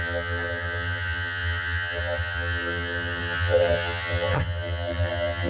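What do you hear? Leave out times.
Underwater sound picked up by a hand-held camera in its waterproof housing: muffled water movement over a steady high hum and low rumble.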